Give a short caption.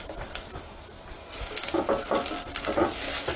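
Onion rings frying in hot oil in an enamel pot.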